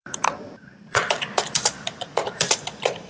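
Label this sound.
computer keyboard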